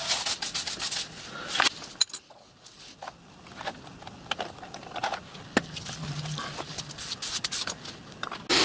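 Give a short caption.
Vertical milling machine running with a steady hum while skimming the edges of brass sheets clamped between wood.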